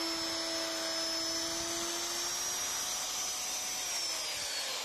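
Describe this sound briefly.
Handheld electric wood router running at full speed with a steady high whine.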